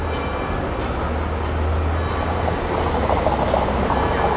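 Street traffic with a light-rail tram passing: a steady low hum under the general road noise, with a thin high whine coming in about one and a half seconds in.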